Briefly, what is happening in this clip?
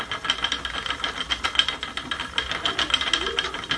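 Wooden spinning wheel running while plying yarn: a steady whir from the spinning flyer and wheel, with a constant patter of small clicks and knocks from the moving parts.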